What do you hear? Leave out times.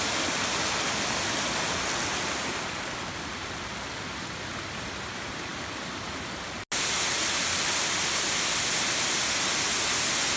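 Waterfall and rapids pouring over rock: a steady, loud rush of water.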